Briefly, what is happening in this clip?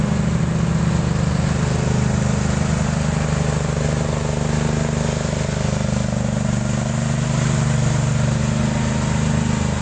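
Ride-on double-rotor power trowel running steadily, its engine turning the trowel blades over a concrete slab as the floor is smoothed.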